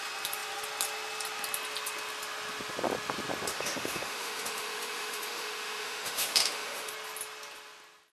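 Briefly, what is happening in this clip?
A steady mechanical hum, like a small electric motor, with a few sharp clinks and scrapes of a metal fork against a ceramic plate of noodles being eaten.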